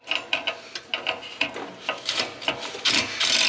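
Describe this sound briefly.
Wrench work on the exhaust flange nuts: rapid ratchet clicks and knocks of metal tools.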